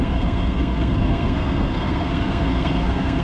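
Mercury outboard motor on a rescue boat running steadily during its routine test run.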